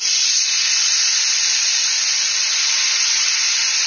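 Potato cubes frying in oil and chilli powder in a kadai hiss and sizzle as water is sprinkled over them by hand and flashes to steam. The hiss starts suddenly and holds steady, easing a little near the end.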